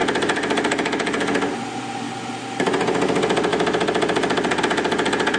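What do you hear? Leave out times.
Milling machine running with a boring head whose offset cutter is cutting a cam profile into half-inch steel drill rod.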